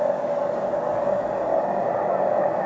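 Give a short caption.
A steady, noisy drone from an old documentary film's soundtrack played over loudspeakers, slowly growing louder.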